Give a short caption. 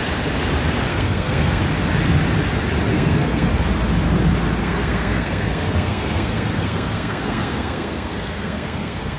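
Heavy rain falling on trees and a wet street as a steady hiss.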